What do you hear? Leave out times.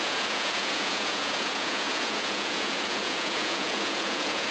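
Strong gusty outflow wind ahead of a squall line, rushing through the trees as a steady roar of noise.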